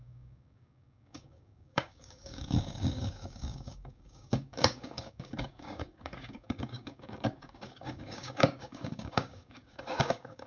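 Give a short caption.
Close-up handling of a small cardboard blind box and its contents: fingernails clicking and tapping on the card and a plastic figure, with bouts of rustling.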